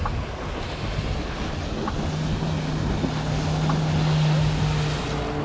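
Water slapping and wind buffeting a microphone held at the water's surface, with a motorboat's engine drone coming in about one and a half seconds in and growing loudest as the boat speeds past.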